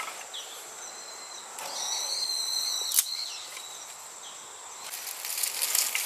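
Dry vine stems and twigs rustling and crackling as they are handled for fire tinder, loudest near the end, over a steady high insect drone. About one and a half seconds in, a bird gives a high call lasting about a second, followed by a sharp snap.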